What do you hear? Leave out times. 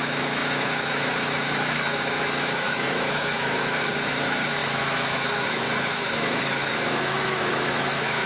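All-terrain vehicle's engine running steadily as it drives along a snowy track, heard from inside the cab.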